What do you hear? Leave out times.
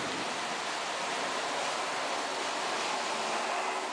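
Heavy rain pouring down as a steady rushing hiss, while a CPTM Série 2000 Fase II electric multiple-unit train runs in alongside the platform.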